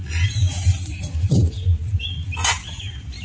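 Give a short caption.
Pot of chicken curry bubbling at a boil, a low uneven rumble, with small birds chirping in the background.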